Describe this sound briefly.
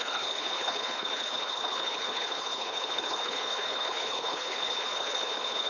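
A loaded log truck driving away along a rutted forest track, its engine and running gear making a steady rushing, rattling noise, with a faint steady high-pitched whine over it.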